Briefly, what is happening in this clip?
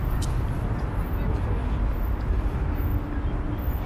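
City street ambience: a steady low rumble of traffic with indistinct voices of passers-by.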